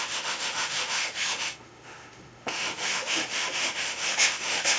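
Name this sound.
sanding block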